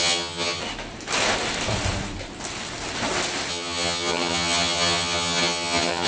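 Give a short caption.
Irregular rustling and scraping of packaging materials being gathered up and put away, in several bursts with quieter gaps between.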